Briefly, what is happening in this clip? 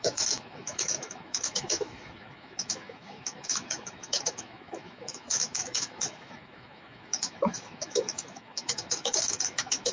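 Computer keyboard typing: bursts of quick keystrokes separated by short pauses.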